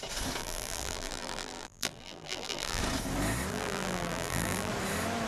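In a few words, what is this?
car engine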